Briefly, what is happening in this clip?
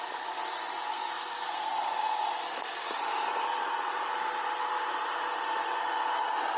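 iRobot Roomba robot vacuum running: a steady high whine from its motor and brushes that swells and fades as it moves about. There are a few sharp knocks early on.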